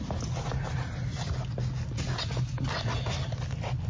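A puppy scuffling against a cardboard shipping box: irregular light scratches, taps and rustles as it paws and noses at it, over a steady low hum.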